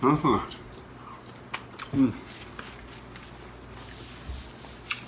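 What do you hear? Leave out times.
A person chewing a mouthful of whole kiwifruit, skin and all, with small wet mouth clicks and smacks scattered throughout.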